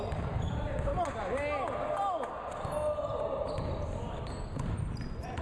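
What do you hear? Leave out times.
Indoor basketball game: shouting voices from players and bench over a ball bouncing on the hardwood court floor, echoing in the gym.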